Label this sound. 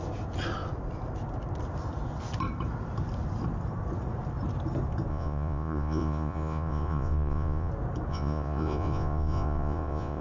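car wheel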